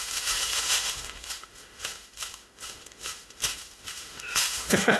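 A plush toy rustling and crinkling as a puppy tugs at it and mouths it, in faint scattered rustles and ticks; a short voice is heard near the end.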